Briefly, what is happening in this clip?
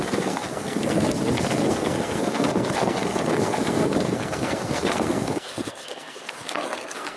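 Wind buffeting the microphone while riding a bicycle along a dirt track, uneven and gusty, with occasional knocks.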